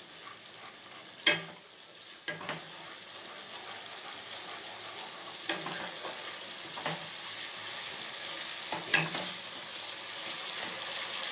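Onion-tomato and ginger-garlic paste sizzling in mustard oil in a frying pan, stirred with a wooden spatula that knocks sharply against the pan several times, loudest about one and a half seconds in. The sizzle grows gradually louder.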